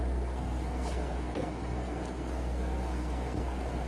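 Steady low electrical or machine hum, with a sharp click about one and a half seconds in and a fainter click near the end.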